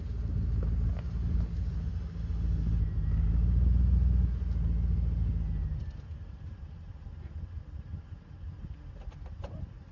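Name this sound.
car engine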